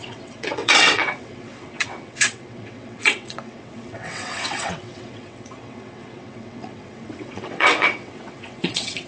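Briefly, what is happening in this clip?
Teeth being brushed with a toothbrush, a faint steady scrubbing.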